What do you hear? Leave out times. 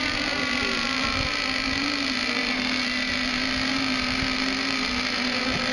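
Several radio-controlled model racing boats running at speed, their motors making a steady, high whine of several overlapping pitches that waver up and down.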